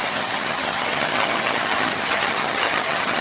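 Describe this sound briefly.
Heavy rain falling steadily, a horrendous downpour, with a few sharper drips standing out.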